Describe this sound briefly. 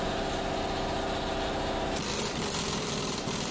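Pneumatic impact wrench hammering rapidly as it drives the screw of a bead breaker against a tractor tyre bead that is very hard to break.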